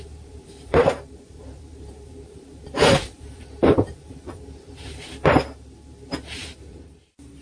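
About five sharp, irregularly spaced knocks and clinks of kitchenware being handled on a worktop, the loudest about a second in, over a faint steady hum.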